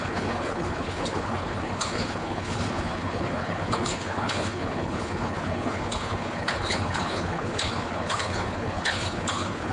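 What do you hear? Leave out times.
Cutlery clinking and scraping against a plate while eating.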